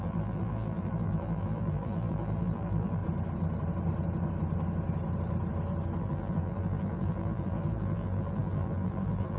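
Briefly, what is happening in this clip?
Steady engine drone and road noise from inside a moving bus, with a steady whine running through it.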